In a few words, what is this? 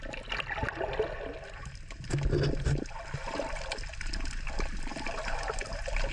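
water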